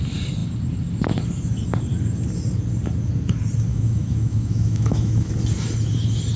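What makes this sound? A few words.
insect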